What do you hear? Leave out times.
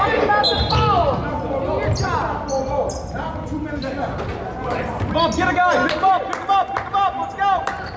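A basketball being dribbled on a hardwood gym floor during play, with shouting voices of players and spectators echoing in the large gym.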